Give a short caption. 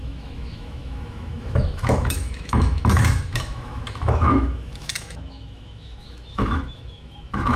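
Hand scraping on a rusty steel airgun tube.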